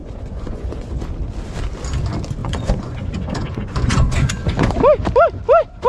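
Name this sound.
dog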